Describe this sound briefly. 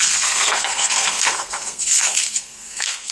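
Paper rustling and crackling as a page of a printed instruction booklet is turned and smoothed flat by hand, with many short crisp crackles.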